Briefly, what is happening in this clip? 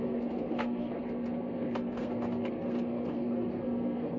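Cabin noise of an Airbus A320neo taxiing, heard from inside the cabin: a steady engine and airflow hum at taxi power.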